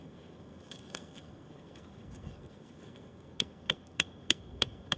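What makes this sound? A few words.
wood chopping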